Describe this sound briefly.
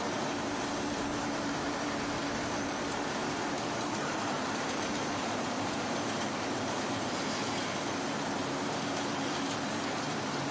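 Aluminium rod rolling mill running: a steady, dense mechanical noise with an unbroken low hum.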